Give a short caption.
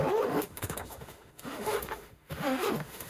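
Zipper on a fabric backpack being pulled closed in a string of short pulls.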